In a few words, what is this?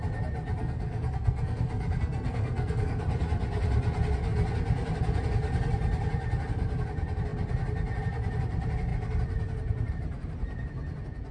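steam whistle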